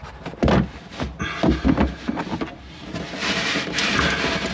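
Handling noise inside a small fibreglass boat's bow compartment: the camera and an arm knock and rub against the hull. There is a sharp knock just under a second in, a few more soon after, then a longer scuffing stretch past the three-second mark.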